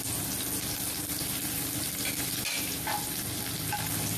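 Sliced onions and curry leaves sizzling in hot oil in a kadai, stirred with a slotted spoon. A steady hiss, with one sharp clink about two and a half seconds in.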